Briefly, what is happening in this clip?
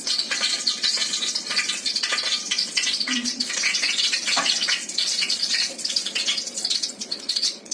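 Cooking oil being poured into a kadhai on a lit gas burner.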